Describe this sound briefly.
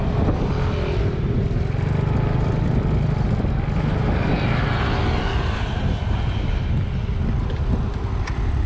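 Wind buffeting the microphone on a moving motor scooter, a steady low rumble over the scooter's small engine running. Traffic swells and fades a few times as other vehicles pass.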